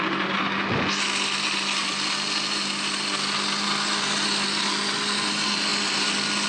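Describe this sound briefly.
Philips countertop blender switched on and running steadily at full speed, its motor humming as it purées garlic, chillies, tamarind and palm sugar into a sauce.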